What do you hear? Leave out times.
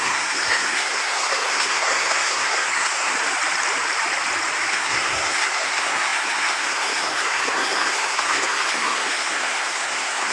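Rainwater runoff rushing steadily, a continuous even wash of flowing water.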